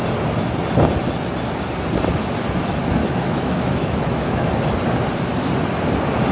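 Strong storm wind rushing steadily over the phone's microphone near a large tornado. There is one brief knock about a second in.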